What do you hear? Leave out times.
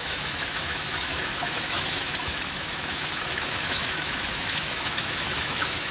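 Steady rain falling and pattering on the street and roofs.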